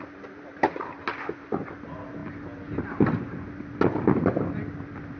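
Tennis rally in an indoor tennis hall: a series of sharp ball strikes and bounces, then a louder cluster of thumps and shoe scuffs about two and a half to four seconds in, as a player lunges for a wide ball.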